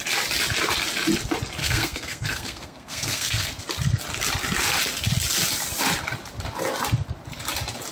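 Clear polythene bag rustling and crinkling as a wrapped instant water heater is handled and pulled out of it, in irregular crackly bursts throughout.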